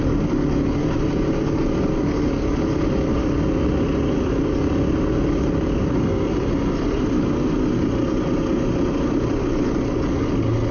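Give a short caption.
Zongshen RX3's 250 cc single-cylinder engine running steadily while the motorcycle rides along a dirt track.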